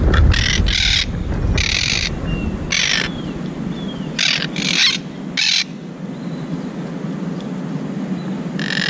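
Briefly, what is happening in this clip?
Monk parakeets giving loud, harsh squawks.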